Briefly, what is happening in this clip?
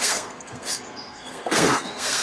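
A large sheet of wood veneer being unrolled and flexed by hand, rustling in about five short swishes.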